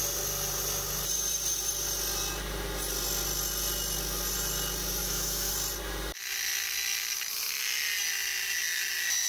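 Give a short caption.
A bench grinder's spinning wheel grinds a cast-iron part of an antique charcoal iron.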